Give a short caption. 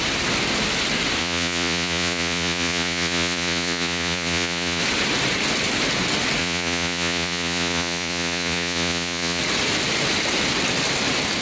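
Heavy downpour falling steadily.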